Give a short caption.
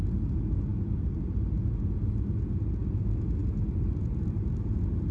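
Steady low rumble of cabin noise inside a Boeing 737-800 on final approach, heard from a window seat by the wing: the CFM56-7 turbofan engines and the airflow over the extended flaps.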